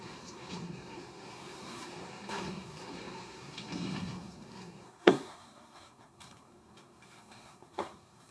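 A person sipping and slurping a drink from a mug, a few wet swells of sound. A sharp click comes about five seconds in, and a few short knocks near the end.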